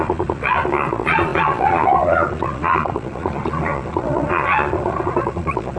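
Toy poodle puppies yipping and whimpering in many short, overlapping high calls.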